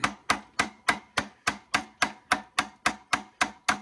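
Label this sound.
hammer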